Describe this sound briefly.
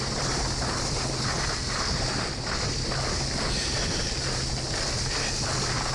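Wind buffeting the microphone and water rushing and spraying under water skis towed at speed behind a motorboat, with a steady low hum underneath.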